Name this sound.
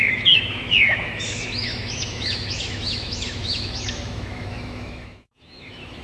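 birds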